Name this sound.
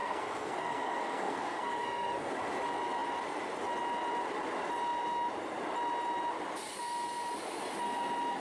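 train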